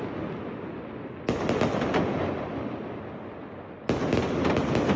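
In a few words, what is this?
fireworks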